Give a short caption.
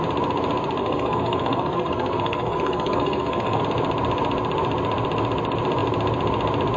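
Film projector running: a steady mechanical whir with a fast, even clatter from the film-advance mechanism and a constant tone underneath.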